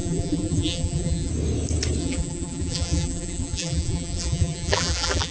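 Low rumble of handling and movement noise on the microphone, with scattered clicks and knocks, as someone moves through mangrove roots. Over it runs a thin, steady, high-pitched insect whine that swells a few times.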